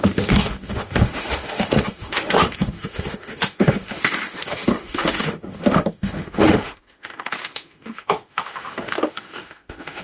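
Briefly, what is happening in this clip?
Irregular clatter of hands working a plastic condensate pump and its drain tubing: knocks, clicks and rustles of plastic.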